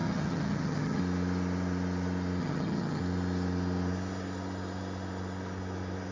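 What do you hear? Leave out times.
Portable bandsaw mill running on its 49 hp Yanmar engine while the band blade cuts through a squared pine cant.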